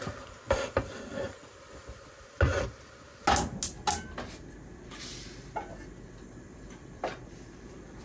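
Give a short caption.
Kitchen clatter.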